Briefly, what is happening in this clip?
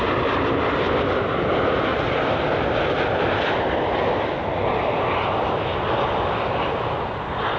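Boeing 737 MAX 8 BBJ's twin CFM LEAP-1B turbofan engines on landing approach: a steady jet rumble with a whine.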